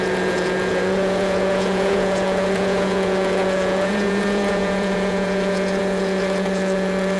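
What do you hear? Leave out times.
Electric motor and pusher propeller of an EasyStar RC plane running steadily in flight. Its droning pitch steps up and down a little several times as the throttle is changed.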